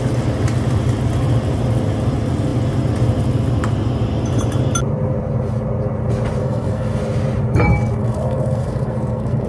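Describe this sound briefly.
Kitchen handling sounds over a steady low hum.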